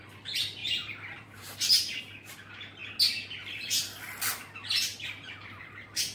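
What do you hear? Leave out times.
Young Alexandrine parakeet calling.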